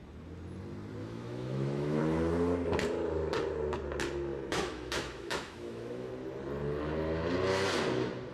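BMW M3 (F80) twin-turbo straight-six revving as it pulls away, its exhaust firing about six sharp pops and bangs in quick succession, then revving up again near the end.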